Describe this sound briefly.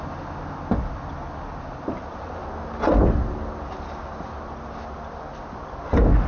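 Truck tire on its rim being handled and set onto a dump trailer's wheel hub, giving a series of dull thumps and knocks.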